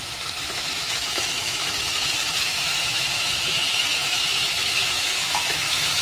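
Onions frying in oil in a nonstick pan, a steady sizzle that grows a little louder as chopped tomatoes are tipped in, with a few light knocks of a wooden spatula against the cup and pan.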